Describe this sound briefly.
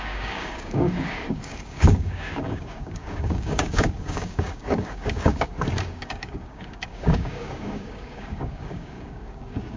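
Irregular clicks, knocks and rustling as a car's roof headliner is pulled down and worked forward to release its retaining clips, heard inside the cabin.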